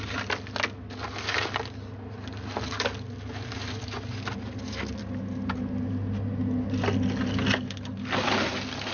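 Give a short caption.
Blast-loosened chunks of very hard fibre-reinforced concrete crunching and scraping as they are handled, with a steady low machine hum underneath.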